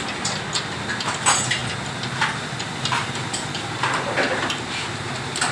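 Irregular light clicks and taps, one or two a second, from hands working at a motorcycle's front wheel hub and drum brake.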